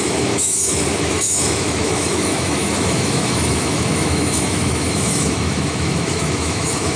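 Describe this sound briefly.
Passenger express train hauled by an electric locomotive passing close by on the adjacent track.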